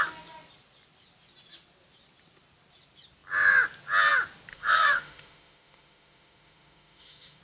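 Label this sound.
animal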